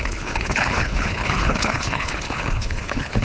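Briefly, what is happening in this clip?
Mountain bike riding down a dirt trail: tyres rolling over dirt and rocks with frequent rattles and clicks from the bike, and wind rumbling on the action camera's microphone.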